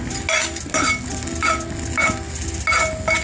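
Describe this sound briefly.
Slotted metal spatula scraping and clinking against a kadai while stirring grated fresh coconut frying in ghee, over a soft steady sizzle.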